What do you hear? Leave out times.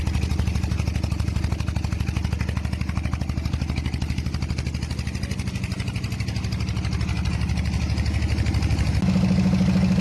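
Miniature model engine running steadily, belt-driving a toy flour mill as it grinds flour.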